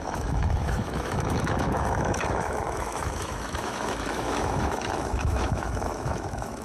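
A child's small bicycle with plastic stabiliser wheels rolling over tarmac: a continuous rolling rumble with scattered clicks and rattles, louder about two seconds in.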